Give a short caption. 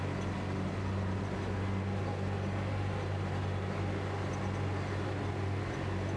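Off-road 4x4's engine running steadily as it crawls along a rough trail, heard from inside the vehicle.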